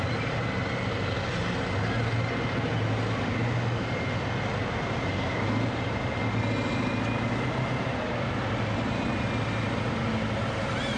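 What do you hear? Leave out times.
A Caterpillar D10R crawler dozer push-loading a Caterpillar 631E wheel tractor-scraper: the heavy diesel engines run steadily under load.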